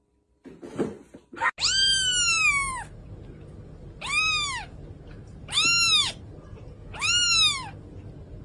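Tiny kitten meowing: five high-pitched cries, starting about one and a half seconds in and coming roughly a second and a half apart, the first one the longest.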